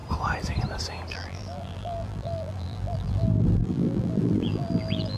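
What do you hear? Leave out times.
Male northern cardinal singing runs of sharp down-slurred whistles.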